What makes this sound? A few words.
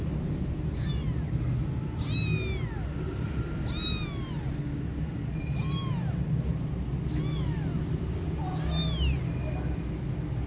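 kitten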